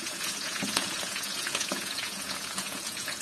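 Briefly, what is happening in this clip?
Chicken leg pieces frying in hot oil in a wok: a steady sizzle dotted with many small crackles and pops.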